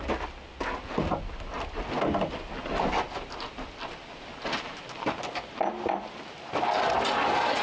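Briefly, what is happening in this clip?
Scattered wooden knocks and clunks as short log rounds and a long wooden board are handled, with footsteps on gravel.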